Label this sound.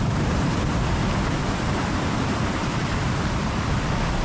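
ocean waves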